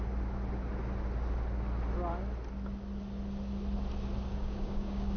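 Water rushing along the hull of a Dehler 30 OD sailing yacht moving fast, semi-planing at nearly 9 knots under spinnaker, with wind noise over it. A steady low hum runs underneath and briefly drops out about halfway through.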